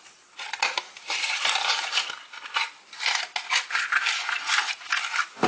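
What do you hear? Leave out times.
Hands handling a foam-board toy car kit: scattered clicks and rustles from a plastic AA battery holder and peeled double-sided tape.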